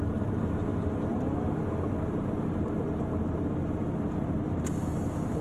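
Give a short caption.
AutoGyro Calidus gyroplane on the ground after landing, heard from the cockpit: engine idling, with the rotor still turning and wind noise over the microphone.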